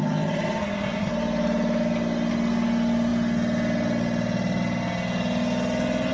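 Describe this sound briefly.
Tracked tank's engine running under load as the tank drives off.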